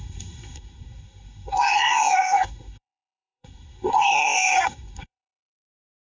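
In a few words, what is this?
cat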